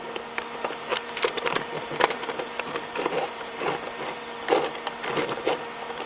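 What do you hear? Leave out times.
3D-printed plastic geared kinetic sculpture turned by hand.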